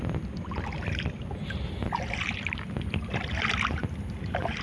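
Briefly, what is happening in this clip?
Shallow seawater sloshing and splashing in irregular small bursts over a steady low rumble.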